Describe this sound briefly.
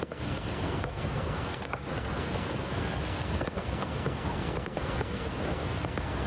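Steady roar of Niagara Falls' waterfall, with fireworks bursting overhead as occasional short bangs over it.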